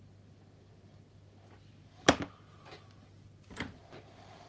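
Hobby knife and a small plastic kit part handled over a cutting mat: a sharp click a little over two seconds in and a softer one near four seconds, with a few faint taps, over a low steady room hum.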